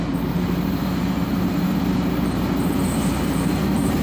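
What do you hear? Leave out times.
A train running on the track, getting steadily louder as it comes closer, with a steady low hum under the noise of its wheels on the rails.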